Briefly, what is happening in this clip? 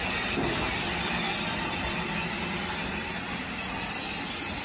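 BR Standard Class 4MT steam locomotive hissing steam as it moves slowly along the platform, the hiss fading gradually as it draws away.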